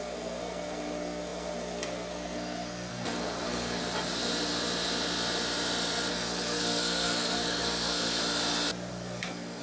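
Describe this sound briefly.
Baldor bench grinder running, a rusty steel hammer head held against its wire-brush wheel to scrub off the rust. A scratchy hiss of wire on steel comes in two long stretches over the steady motor hum.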